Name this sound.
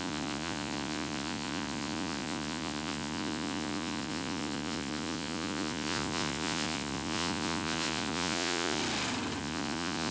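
engine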